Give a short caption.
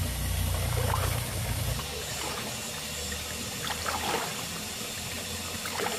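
Shallow river water splashing and trickling as hands work along the riverbed gathering shellfish into a metal basin, with scattered small splashes and knocks.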